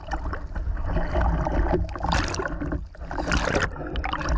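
Strong wind buffeting the microphone and choppy sea slapping and sloshing around a swimmer's head-mounted camera at the surface, with two louder splashing surges as waves wash over the lens.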